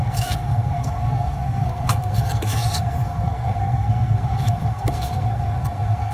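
Stiff photocards being handled and slid over one another: a handful of short, papery rustles and slides, scattered a second or two apart, over a faint steady hum.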